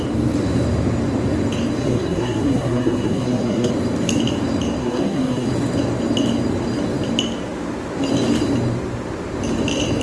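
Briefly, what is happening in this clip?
Stone hand quern turned by its wooden handle, the upper stone grinding on the lower stone as grain is milled: a steady low rumble with irregular small clinks.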